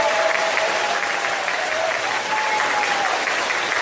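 Audience applauding steadily, with a faint wavering tone under the clapping.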